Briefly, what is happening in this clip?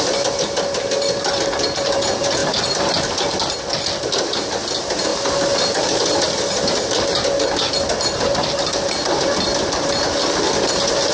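Continuous fast metallic rattling and clattering of a bull-drawn iron racing frame with spoked wheels, dragged around a dirt track by a pair of racing bulls, with a steady hum underneath.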